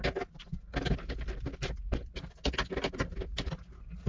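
A quick, irregular run of small clicks and taps from a screwdriver and metal parts working on a rudder angle sensor and its arm while the sensor's zero position is being adjusted.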